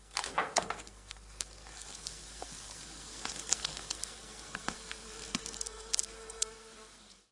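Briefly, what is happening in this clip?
Honeybees buzzing around an open hive.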